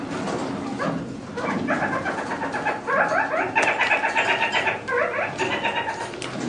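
Kakariki parakeets chattering: a rapid run of short repeated notes starting about two seconds in and lasting about three and a half seconds, with a brief break near the end. Faint scattered clicks come through around it.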